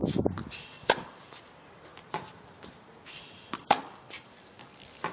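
Tennis racket hitting balls on a hard court: sharp pops a few seconds apart, the loudest about a second in and again about four seconds in, with lighter ball bounces between them. A brief low rumble at the start.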